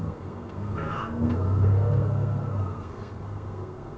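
Shuttle bus engine heard from inside the cabin as the bus pulls away and gets under way: a low rumble that swells about two seconds in, then eases off.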